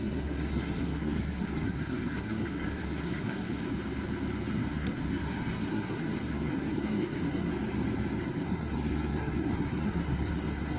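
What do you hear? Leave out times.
Narrow-gauge diesel locomotive's engine running steadily as it moves slowly up, growing a little louder as it comes close.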